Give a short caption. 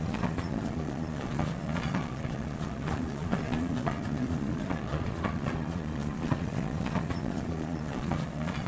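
A train running along the rails.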